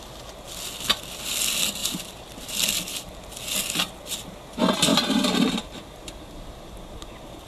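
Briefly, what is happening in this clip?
Water being poured into a vessel in several spells.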